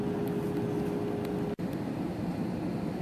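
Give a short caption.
Steady cabin noise of an Airbus A320-family jet airliner in flight, engines and rushing airflow with a steady hum tone, during the descent for landing.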